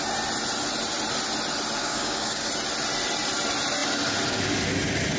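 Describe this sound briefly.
Band sawmill running and sawing a teak log, a steady hissing whine of blade and motor.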